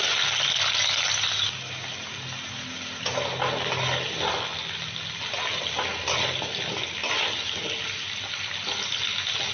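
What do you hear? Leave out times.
Cubed raw potatoes hitting hot oil in a kadhai and frying.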